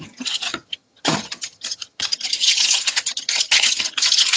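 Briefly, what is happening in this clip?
A cardboard trading-card box opened and handled, with scattered crackles and taps.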